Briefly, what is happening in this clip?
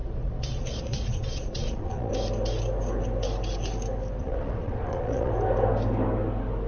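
Aerosol can of Minwax clear satin lacquer spraying a light coat onto a hand plane's handle.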